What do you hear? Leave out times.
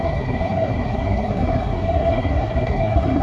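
JR Freight electric locomotive hauling a container train through the station.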